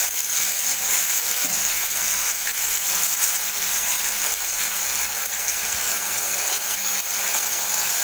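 Sliced onions, tomatoes and curry leaves sizzling steadily in hot oil in a stainless-steel kadai as they are stirred and sautéed.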